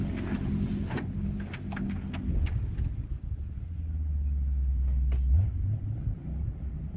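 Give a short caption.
Dump truck's engine running while a load of wood chips slides and pours out of its tipped bed.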